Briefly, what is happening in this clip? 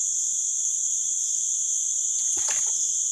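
Steady high-pitched drone of a tropical forest insect chorus.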